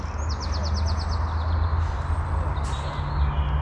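A songbird singing a quick run of repeated high notes about half a second in, with a few fainter calls later, over a steady low rumble.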